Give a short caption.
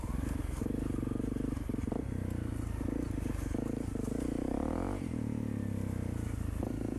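Single-cylinder four-stroke engine of a 2015 Honda CRF250L dirt bike with a slip-on exhaust, running at low speed, its revs rising and falling a few times with the throttle.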